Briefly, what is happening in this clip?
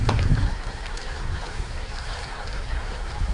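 Outdoor ambience beside a fast-flowing muddy stream: the water rushing steadily, under a low, uneven rumble of wind on the microphone.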